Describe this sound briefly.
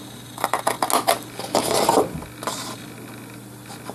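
Scissors snipping through cardstock, cutting off a flap.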